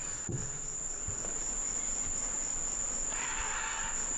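Rainforest insects holding a steady high-pitched drone. A soft knock comes about half a second in, and a short rustling hiss near the end.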